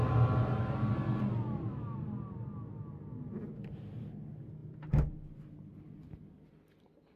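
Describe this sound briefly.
Fridge-freezer's motor humming steadily.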